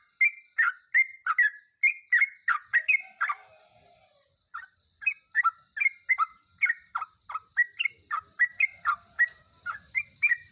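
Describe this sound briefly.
Yellow-vented bulbul (trucuk) singing loudly.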